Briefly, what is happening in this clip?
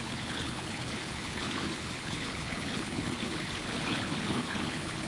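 Water pouring steadily from a row of pipe outlets into a trough of water in a model of the Marina Barrage pumps, a constant splashing, a little louder in places.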